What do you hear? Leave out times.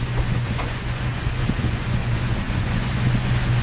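A vehicle engine running steadily in the rain, with a few short sharp ticks.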